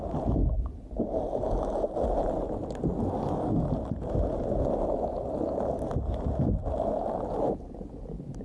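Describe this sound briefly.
Pearly pink slime squished and poked with a stick, making continuous wet squishing and crackling with many small pops.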